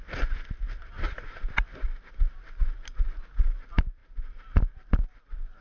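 Running footfalls jolting a body-mounted action camera on a muddy trail, a steady thudding about three times a second, with a few sharp knocks against the camera housing.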